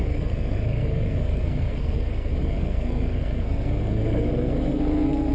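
Car engine running at idle with a steady low sound. From about four seconds in, an engine note grows louder and rises a little in pitch.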